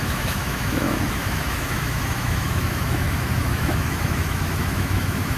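A steady low hum with faint even hiss: indoor background noise with no distinct events.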